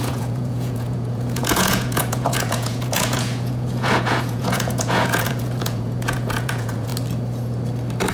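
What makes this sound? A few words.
bread cutting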